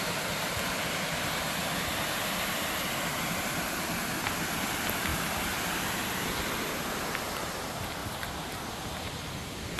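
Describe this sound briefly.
Small waterfall cascading over rock ledges.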